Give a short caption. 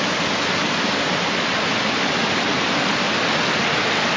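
Rushing water of a rocky mountain stream: a steady, loud hiss of rapids.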